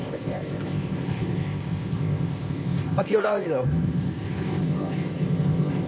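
A vehicle engine running steadily close by, heard as a low continuous hum, with street noise; a person's voice speaks briefly about three seconds in.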